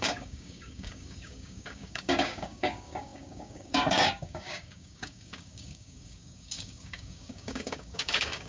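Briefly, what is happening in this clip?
Chickens clucking among scattered light clicks and knocks.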